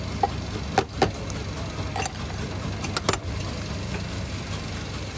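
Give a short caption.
Steady low drone of workshop machinery running, with several sharp metal knocks and clicks as a metal tool strikes and pries at a steel press mould holding oval wooden brush blocks.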